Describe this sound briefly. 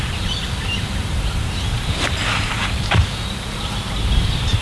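Ping iron striking a golf ball off a practice mat.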